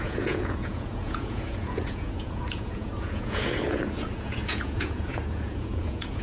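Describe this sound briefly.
Someone biting into and chewing a wedge of watermelon: scattered short wet clicks and smacks.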